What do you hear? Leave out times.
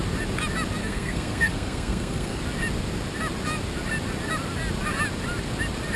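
A distant flock of Canada geese honking.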